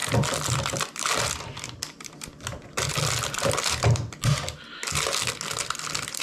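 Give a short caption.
Scissors snipping nylon zip ties and handling a power supply inside a plastic dryer housing: a busy run of clicks and rustling.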